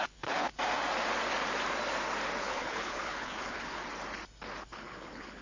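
A large seated audience applauding, a dense, even clatter of many hands that cuts out twice briefly near the start and then fades away over the last second or so.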